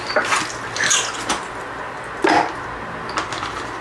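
Hand rummaging in a plastic bag of Simple Green cleaning solution: wet sloshing and plastic crinkling, heard as a few short separate handling sounds.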